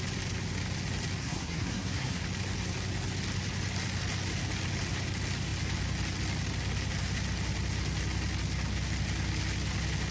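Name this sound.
truck engine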